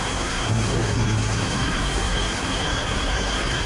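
Low, steady rumble of ambient sound from a TV drama scene's soundtrack, with no speech, swelling slightly about half a second in.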